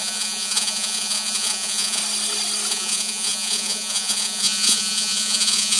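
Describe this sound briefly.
Bench band saw running with a steady motor hum while its blade cuts through wooden boards.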